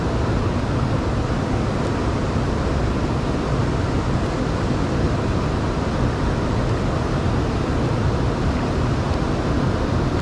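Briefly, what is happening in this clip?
Steady rushing noise of a waterfall ahead, even and unbroken.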